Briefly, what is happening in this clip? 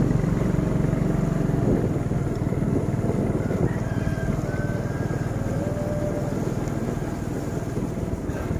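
Small motorcycle engine running steadily while riding, with wind and road rumble on the microphone.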